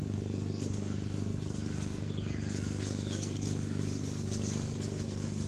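A steady low hum with a few faint, high, falling chirps over it.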